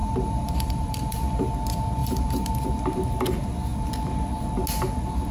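Small scattered clicks and creaks of a screwdriver working the terminal screw of a plastic push-button switch, with the wire and switch handled. A steady faint hum runs underneath.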